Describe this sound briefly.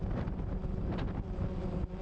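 Quadcopter drone's electric motors and propellers whirring steadily in flight, with wind noise on the microphone.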